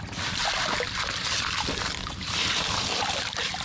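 A hand splashing and sloshing in shallow muddy water, with many small wet clicks and splatters as a mud-covered plastic toy truck is dug out and lifted from the water.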